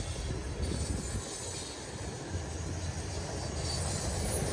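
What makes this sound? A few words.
freight train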